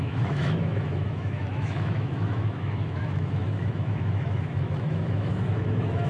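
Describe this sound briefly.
Stock front-wheel-drive bump'n'run cars' engines running in a steady low rumble.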